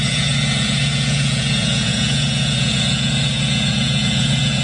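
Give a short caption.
Lifted Ford Super Duty pickup's engine running loud and steady at a constant pitch while smoke pours from under the truck.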